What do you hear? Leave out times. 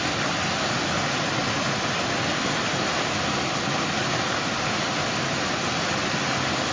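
Mountain waterfall plunging into a rock pool: a steady, unbroken rush of falling water.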